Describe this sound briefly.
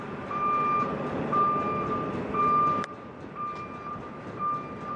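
A vehicle backup alarm beeping in an even, steady rhythm over the running of truck engines.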